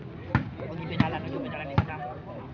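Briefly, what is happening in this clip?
A volleyball struck by hand during a rally.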